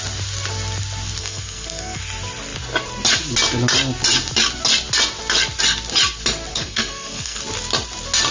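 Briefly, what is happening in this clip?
Chopped garlic, onion and chilies sizzling in hot oil in a wok while a metal ladle stirs them, scraping and clacking rapidly against the pan.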